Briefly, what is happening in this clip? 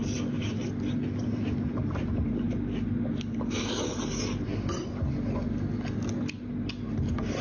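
Close-miked eating sounds: wet chewing, sucking and tearing of meat from a spiced whole sheep's head pulled apart by hand, full of small clicks and smacks.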